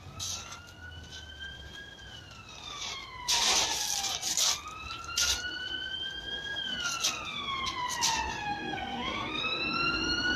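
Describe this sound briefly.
An emergency vehicle siren wails.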